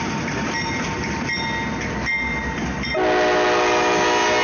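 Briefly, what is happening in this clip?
Norfolk Southern AC44C6M diesel locomotive's air horn blowing the grade-crossing signal: two long blasts, a short one and a final long one, several tones at once. Under it runs the steady rumble of the locomotive and the double-stack intermodal train rolling by.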